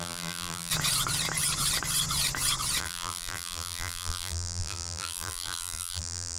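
A knife scraping and cutting palmyra palm fruit: rasping strokes with a sharp tick about three times a second. The strokes break off briefly about four and a half seconds in and stop near the end.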